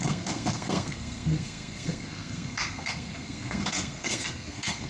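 Sharp, irregular metal clicks and light taps as tools and parts are handled on a Yamaha R15 motorcycle engine during reassembly, about ten in all, some in quick pairs.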